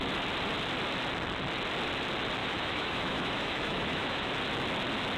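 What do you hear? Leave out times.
A run of short clicks.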